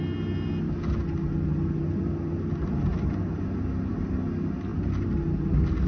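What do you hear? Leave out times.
Hyundai 330 excavator's diesel engine and hydraulics running steadily under load through the dig, swing and dump cycle, heard from the cab, with a few brief louder noises of soil and bucket work.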